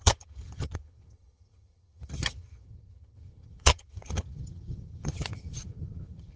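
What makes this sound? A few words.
rifle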